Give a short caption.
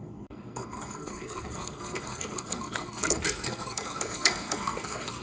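A wire whisk stirring sugar and water in a stainless steel saucepan.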